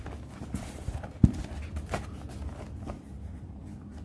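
Notebook pages being turned and handled by hand: light paper rustles and small clicks, with one sharper, louder thump about one and a half seconds in.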